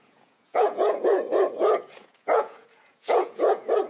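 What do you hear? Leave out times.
A dog barking over and over, in quick runs of several barks with short pauses between.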